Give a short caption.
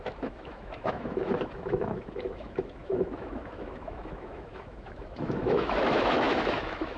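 Diving gear knocking and bumping on an inflatable boat.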